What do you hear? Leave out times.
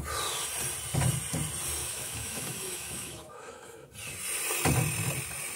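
Yellow 12-2 nonmetallic sheathed cable pulled by hand.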